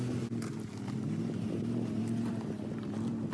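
Lexus GX SUV's V8 engine pulling steadily at low speed on a rocky dirt trail, loudest at the start as it passes close by. Tyres crunch over dirt and loose stones, with scattered small clicks.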